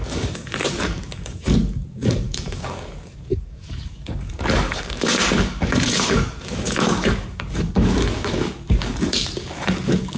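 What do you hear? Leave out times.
Hands squeezing, poking and folding a large lump of slime: irregular bursts of squishing and clicking.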